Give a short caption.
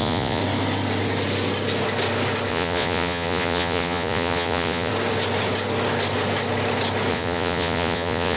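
Farmall 806 tractor engine running steadily under load while a New Holland 565 square baler works behind it, its mechanism giving a fast, continuous clicking over the engine's drone.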